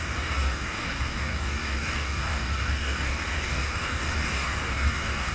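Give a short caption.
A vehicle cruising at highway speed: steady low rumble of engine and tyres on pavement, with a constant hiss of wind and road noise.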